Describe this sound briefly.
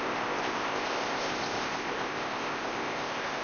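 River water flowing over stones, a steady rushing hiss.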